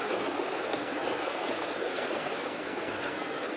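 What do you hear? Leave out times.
Shallow rocky stream running over stones, a steady rush of water.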